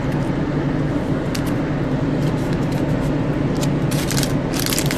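Baseball trading cards and a card pack's wrapper being handled: soft scattered clicks and rustles, growing denser near the end, over a steady low hum.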